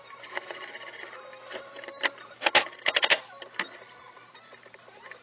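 Thin wooden slats knocking and clattering on a wooden workbench as they are handled: one sharp knock, then a quick run of loud clicks about two and a half seconds in.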